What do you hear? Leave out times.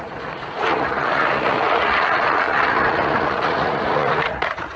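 Skateboard wheels rolling on smooth concrete, a steady grinding rumble, broken by sharp clacks of the board.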